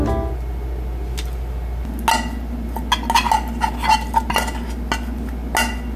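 A metal spoon clinking and scraping against the inside of an open tuna can as the tuna is scooped out. The sharp metallic taps carry a brief ring; they are loudest about two seconds in and again near the end, with a quicker run of clinks between.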